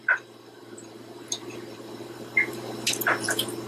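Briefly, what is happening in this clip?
Half a lemon squeezed by hand over a metal teaspoon: faint squishing and scattered drips of juice, with a few light clicks, over a faint steady hum.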